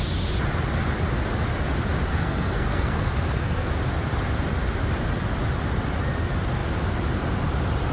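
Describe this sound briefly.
Steady, deep roar of Niagara's American Falls, its water pouring over the brink and crashing onto the rocks below.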